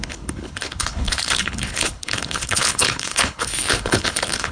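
Foil trading-card booster pack being torn open by hand, the wrapper crinkling and crackling in quick irregular rustles as it is ripped and peeled apart.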